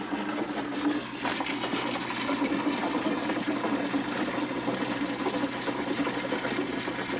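Water running steadily from a water-filter housing's outlet into a plastic bucket, with a faint steady hum underneath.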